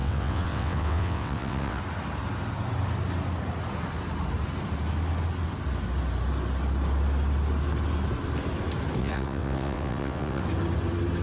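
Steady low rumble of an idling vehicle and road traffic, heard from inside the car's cabin, with a single sharp click about nine seconds in.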